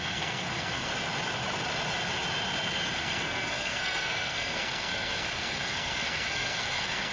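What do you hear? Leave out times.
A loaded container freight train rolling past, its wagons clattering steadily over the rails, with a steady high whistle running through it.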